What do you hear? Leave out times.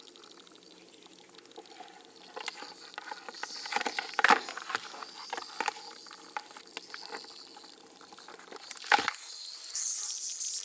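A single manicou crab tapping and scrabbling with its claws: irregular light clicks and scratching, with a few sharper taps.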